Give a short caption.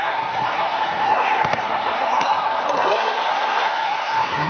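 Live football match sound: stadium crowd shouting and chanting.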